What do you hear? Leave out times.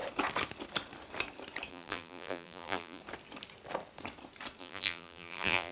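Close-up eating sounds of spicy mala-sauced chicken wings and drumsticks: bites, wet crunches, sticky mouth smacks and chewing, coming in quick irregular clicks.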